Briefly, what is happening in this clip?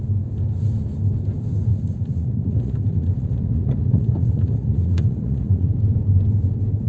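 Steady low rumble of a vehicle travelling along a road, heard from on board, with a few faint knocks.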